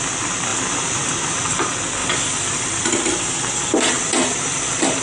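A watery fish curry simmering in a pan with a steady bubbling hiss while a metal spoon stirs it, knocking against the pan several times from about two seconds in, loudest around four seconds in.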